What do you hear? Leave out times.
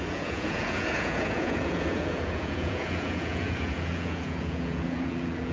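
Road traffic noise: a steady low rumble of passing vehicles.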